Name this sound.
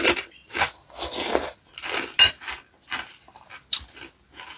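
chewing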